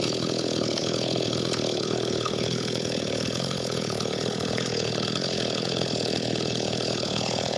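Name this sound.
chainsaw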